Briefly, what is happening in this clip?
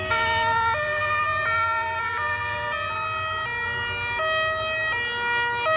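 Two-tone sirens of Dutch fire engines sounding as they drive past, alternating high and low notes.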